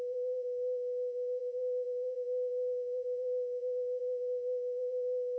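Steady, loud 500 Hz sine tone from the PhET Sound simulation's speaker, played at full amplitude.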